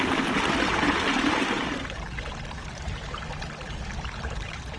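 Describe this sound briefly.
Small woodland stream splashing steadily over a low rocky step.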